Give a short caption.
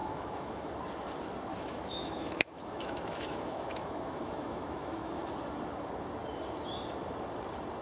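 Small birds giving a few short, high chirps at a feeder, over steady outdoor background noise.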